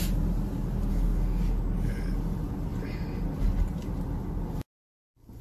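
Steady low road and engine rumble inside a moving car's cabin. Near the end the sound cuts out completely for about half a second, then the rumble resumes a little quieter.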